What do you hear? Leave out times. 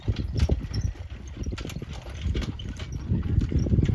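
Hackney pony trotting in harness, its hooves clip-clopping on dry turf in an uneven run of short hoofbeats, over a low rumble.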